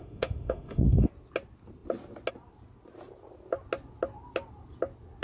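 Light, slightly irregular ticking, about three to four clicks a second, with one dull thump about a second in as the plastic battery pack is handled.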